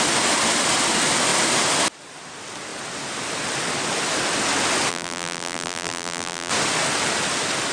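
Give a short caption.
Rushing water of a river cascading over small waterfalls, a steady hiss.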